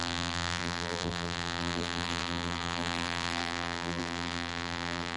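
Massey Ferguson 240 tractor's three-cylinder diesel engine running steadily under load as it pulls a fully loaded water tanker through mud.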